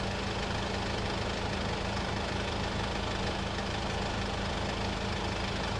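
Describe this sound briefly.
Engines idling steadily, a low even hum.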